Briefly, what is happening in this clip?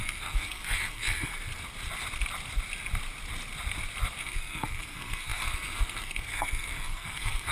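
Norco Revolver 9.2 HT hardtail mountain bike rolling over a gravel and dirt trail: a steady rumble of wind on the camera microphone and tyres on the ground, with frequent small clicks and rattles from the bike over the bumps.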